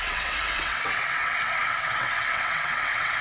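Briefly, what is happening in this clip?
Oxy-propane torch flame burning with a steady hiss while it heats a cracked speedometer gear for silver soldering.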